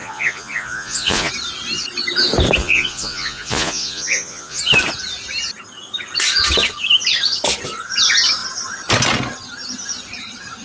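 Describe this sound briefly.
Birds chirping in the background.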